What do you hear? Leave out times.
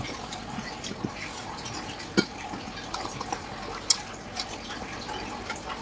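Stainless spoon and fork clinking and scraping against a bowl of meatball soup as meatballs are cut and scooped, in irregular clinks.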